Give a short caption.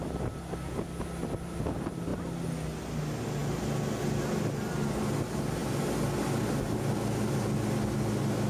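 Motorboat engine running at speed, a steady low hum over the rush of wind on the microphone and churning wake water.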